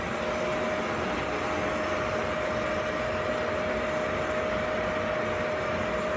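Steady machinery noise with a constant mid-pitched hum, running evenly throughout.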